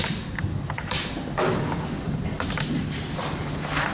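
A few irregularly spaced sharp clicks and knocks, the loudest about a second in, over a steady low hum.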